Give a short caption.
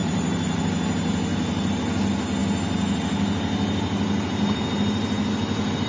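Indesit front-loading washing machine on an unbalanced spin: a steady motor and drum hum with a thin whine that rises slowly in pitch as the drum gradually gains speed.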